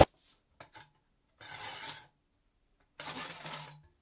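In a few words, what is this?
marker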